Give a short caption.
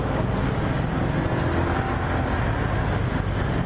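Motorcycle engine running steadily while riding at speed, with wind noise over the microphone.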